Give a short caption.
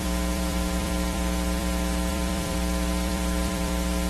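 Steady electrical mains hum with a bed of hiss from a recording whose microphone was switched off, so the hammering goes unheard.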